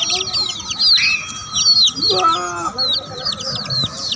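A brood of chicks peeping continuously: quick, high, falling peeps, several a second. A hen gives one lower cluck about halfway through.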